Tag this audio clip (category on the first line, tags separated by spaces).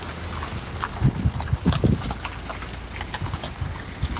Sound effects > Vehicles
car studded-tyres traffic